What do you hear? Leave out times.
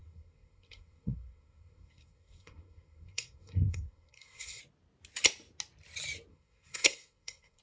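Handling a plastic tape measure with a built-in LCD writing tablet.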